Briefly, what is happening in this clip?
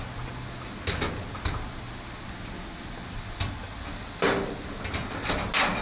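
Irregular knocks, clicks and clanks of metal garage door hardware being handled and worked by hand.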